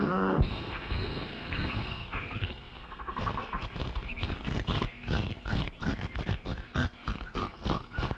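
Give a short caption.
Two people noisily biting and chewing a rose.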